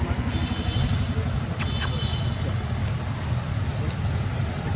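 A large engine, such as the parked truck's, running steadily in a low rumble, with two sharp clicks about two seconds in.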